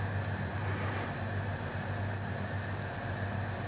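Steady running noise inside a moving car: a constant low engine hum under even road and wind hiss.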